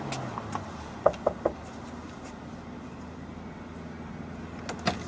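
Three quick knocks on a wooden front door, with a few fainter clicks near the end, over a steady low background hum.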